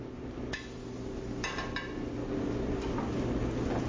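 A metal spatula and skillet clinking a few times, with short ringing knocks about a second in, a quick cluster in the middle and one more near the end, over a steady low hum.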